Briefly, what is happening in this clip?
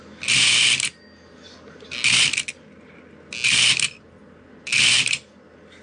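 Light clicks and taps of small metal parts being handled.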